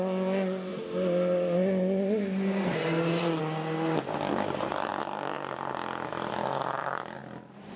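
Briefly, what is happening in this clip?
Rally cars, a Citroën C4 WRC and a Porsche 911 among them, pass at full speed on a wet tarmac stage. Their engines rise in pitch and drop back in steps as they shift up through the gears, with hiss from the tyres on the wet asphalt.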